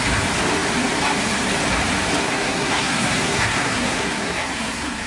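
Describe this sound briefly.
Log debarker (rounding-up machine) running, its cutter knife shaving bark off a log turning on the driven rollers.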